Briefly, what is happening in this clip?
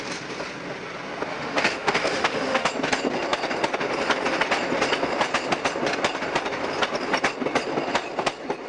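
British Rail Class 156 Sprinter diesel multiple units passing through a junction: a steady diesel engine note under loud, rapid clatter of wheels over rail joints and points.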